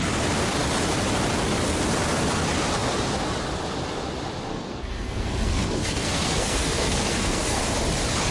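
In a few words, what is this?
bullet train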